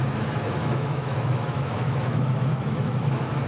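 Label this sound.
noodle boiler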